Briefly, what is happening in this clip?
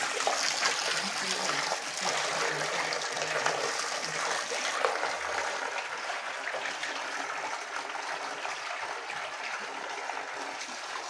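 A steady stream of water pouring from a plastic pipe and splashing into a shallow concrete fish pond.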